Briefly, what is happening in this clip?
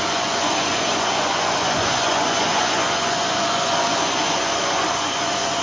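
Canister vacuum cleaner running steadily, a constant whine over its rushing suction, as the floor nozzle is worked over carpet.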